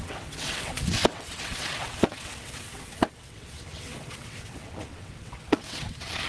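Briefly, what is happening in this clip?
Dry grass stems rustling and crackling as they are gathered and laid over a canvas tarp, with scattered sharp snaps of stems early on.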